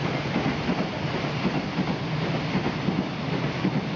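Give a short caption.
Freight train hauled by an EF200 electric locomotive passing close by, with a long rake of Koki container flatcars. A steady rumble of the wagons is punctuated by rapid clickety-clack of wheels over the rail joints.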